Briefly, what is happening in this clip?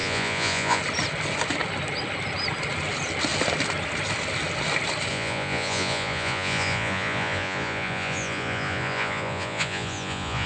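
Steady outdoor background noise with faint high chirps, and a few light clicks and rustles of a plastic food bag and a spoon being handled.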